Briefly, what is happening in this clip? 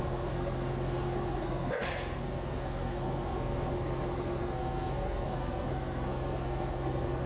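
Semi truck at highway speed heard from inside the cab: a steady engine and road drone with a few constant tones.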